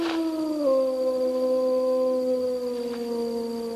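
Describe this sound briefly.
A wolf howling.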